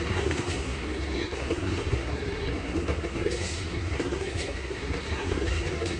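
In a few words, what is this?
freight train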